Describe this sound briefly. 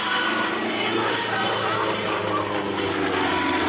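Yakovlev Yak-55's nine-cylinder radial engine and propeller running through an aerobatic manoeuvre.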